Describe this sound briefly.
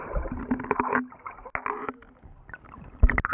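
Muffled underwater sound picked up through an action camera's waterproof housing: water sloshing and gurgling past the case, scattered sharp clicks and knocks, and a faint low steady hum.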